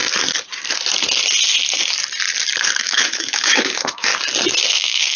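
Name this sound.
plastic wrapper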